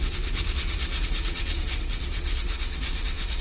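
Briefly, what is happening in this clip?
A few knocks and clatter as a plastic blender grinder jar is handled.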